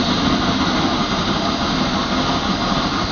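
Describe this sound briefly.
Three-cylinder Shay geared steam locomotive running past under steam: a steady, rapid chuffing from its exhaust with the mechanical clatter of its vertical cylinders and geared drive.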